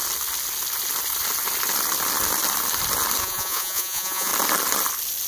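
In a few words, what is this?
garden hose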